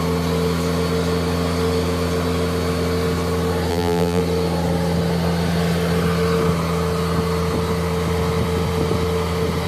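Bobcat S130 skid steer's diesel engine running at a steady speed while the hydraulics raise and curl the bucket, testing the repaired bucket cylinder.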